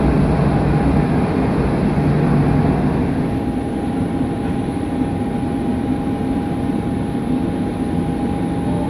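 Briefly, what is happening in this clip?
Jet engines of a Boeing 737-800 running with a steady whine over a low rumble, heard across the airport.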